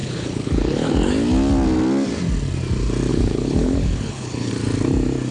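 Sharmax RX300 enduro motorcycle engine revving up and down repeatedly under load, in second gear, as the rider works the throttle through the dirt.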